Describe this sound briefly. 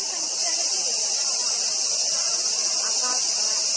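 Loud, steady, high-pitched insect chorus running without a break.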